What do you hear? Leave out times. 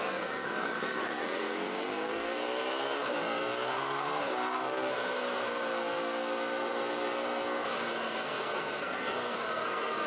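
Motorcycle engine running at a steady cruising speed, with road and wind noise.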